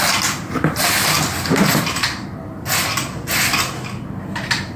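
A remote-controlled robot dog toy's small electric motors and plastic gears whirring in short, stop-start bursts as it moves on its wheeled paws, with a few clicks in between.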